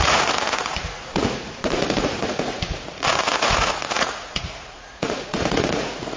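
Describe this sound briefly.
Aerial fireworks shells bursting.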